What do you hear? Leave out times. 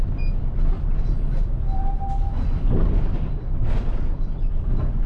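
City bus running, heard from aboard: a heavy, steady low engine and road rumble with a few knocks and rattles from the body.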